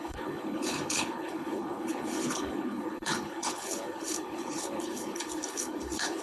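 A steel spoon and a wooden spatula clicking and scraping against a thin aluminium tray as a thick, crumbly sweet mixture is scraped in and pressed down. There are scattered sharp clicks, the loudest about three seconds in, with a run of small ticks near the end, over a low steady hum.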